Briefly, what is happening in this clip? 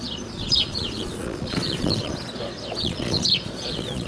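Small birds chirping: many short, quick high chirps overlapping one another without a break.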